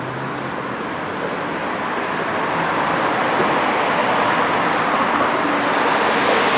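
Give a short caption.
Road traffic.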